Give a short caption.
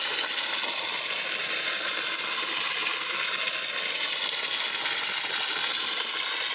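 Jet of water from a hose spray nozzle splashing into a tub of foaming fermented food-waste liquid fertilizer, a steady hiss as the tub is topped up with water.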